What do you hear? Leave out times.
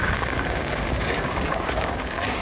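Gotway MSX electric unicycle rolling along a gravel road: tyre noise on the loose gravel and wind buffeting the microphone, with a faint steady high whine over it.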